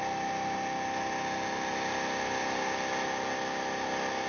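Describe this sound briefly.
Home-built iron-core axial flux pulse motor running at a steady speed.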